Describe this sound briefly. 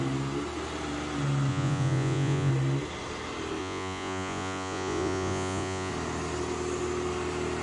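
A 1995 Dirt Devil MVP 12-amp upright vacuum cleaner running with a steady motor hum.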